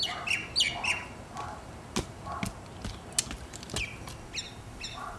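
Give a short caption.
Birds chirping and calling in short, scattered phrases.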